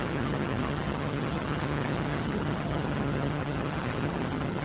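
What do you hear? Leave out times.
Steady wind rush buffeting the microphone on a Kawasaki Z1000SX cruising at motorway speed, with engine and road noise underneath and no revving or gear changes.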